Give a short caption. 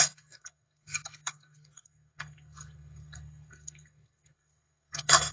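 Steel slotted spoon stirring thick gravy in a pan, clinking and knocking against the metal at irregular intervals.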